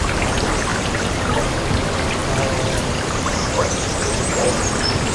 Povoa Dos Leiras Entrance Portugal - PovoaDosLeirasEntrance02
small road in Povoa das Leiras, water is running over the cobblestone road, animals behind the metal doors of the buildings
world listening day